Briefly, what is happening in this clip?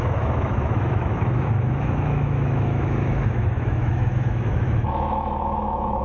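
Motorbike riding noise: the engine running steadily under a rush of wind and wet-road noise on the mounted microphone.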